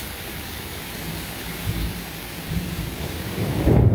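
Heavy rain pouring steadily, with thunder rumbling low underneath and swelling loudest near the end.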